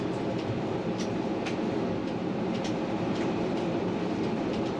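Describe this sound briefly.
Tram running on its rails, heard from on board.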